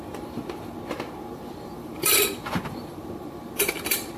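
Handling of food and plastic dishes while strawberries are set out on a serving board: a few soft taps and rustles, with a louder rustle about two seconds in and two quick clicks near the end.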